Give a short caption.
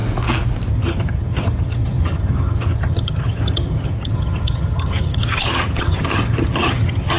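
Close-up crunching of Quest protein potato chips being bitten and chewed, in three bouts of sharp crackly crunches with quieter stretches between.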